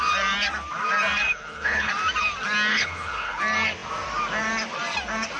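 A group of geese honking loudly and repeatedly, several calls a second overlapping one another: an excited racket set off by a newcomer's arrival.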